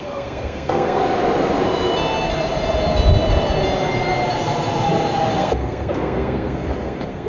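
Subway train running along the station platform as it slows to a stop: a whine with several high squealing tones that falls gently in pitch, with a single thump about three and a half seconds in. The sound cuts about five and a half seconds in to a duller rumble.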